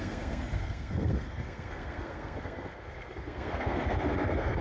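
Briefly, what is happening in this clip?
Boeing CH-47 Chinook tandem-rotor helicopter flying low overhead: a loud rotor beat that drops in pitch as it passes over, fades as it banks away.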